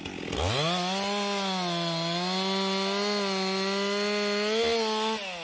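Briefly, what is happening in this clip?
Stihl chainsaw bucking locust logs, the engine held at high revs in the cut.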